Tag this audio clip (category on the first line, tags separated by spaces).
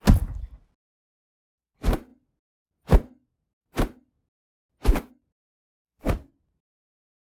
Sound effects > Human sounds and actions
bag hand box military fight hit fist punchingball judo melee boxing impact karate duel attack battle body-hit kick train punch agression hands body impacts hits army training punching